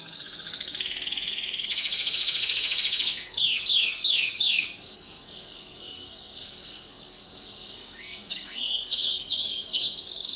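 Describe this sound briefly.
Domestic canary singing in phrases of rapid repeated notes and trills.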